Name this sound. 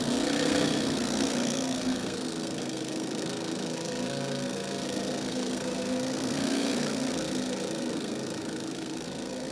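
sewing machine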